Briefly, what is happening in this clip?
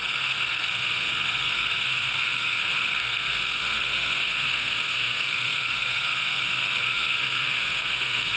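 Sikorsky HH-60 Pave Hawk helicopter in flight: an even, unchanging rush of twin-turboshaft engine and rotor noise, with a faint steady whine.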